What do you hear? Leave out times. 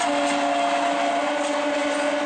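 Electric multiple unit local train approaching.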